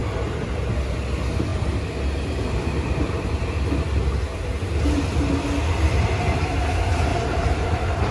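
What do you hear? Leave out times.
A train running on rails: a steady rumble with rail noise that grows slowly louder over the stretch.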